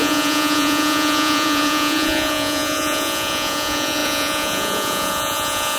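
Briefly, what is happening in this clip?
Hydraulic power unit of a vertical clothes baler running with a steady hum as the press works.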